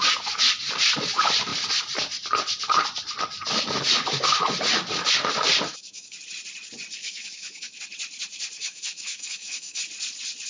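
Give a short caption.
Hand scrub brushes scraping over wet concrete in quick, rasping strokes.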